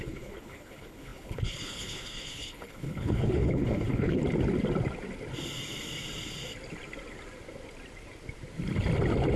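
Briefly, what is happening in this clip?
A scuba diver breathing underwater through a regulator: short hissing inhalations through the demand valve alternate with three bursts of exhaled bubbles.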